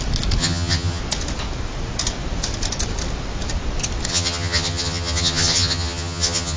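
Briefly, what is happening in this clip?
Computer keyboard being typed on: a faint, irregular run of key clicks.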